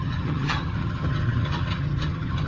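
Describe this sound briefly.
Eicher tractor's diesel engine running hard under a steady low rumble, with continual clanking and rattling, as the tractor tries again to pull its trolley out of the mud where it is stuck.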